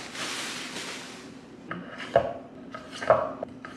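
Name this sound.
knife block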